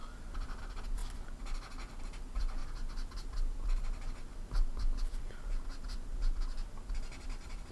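Chisel tip of a Prismacolor marker rubbing across sketchbook paper in a run of faint, quick strokes, laying in dark gray.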